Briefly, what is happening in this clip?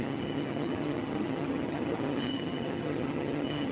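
Steady low machine hum and rumble, with a few faint short high beeps.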